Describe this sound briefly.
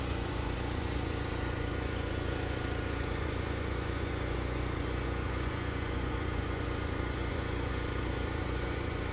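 Lawn tractor engine running steadily at a constant speed while the tractor drives along, recorded from on board.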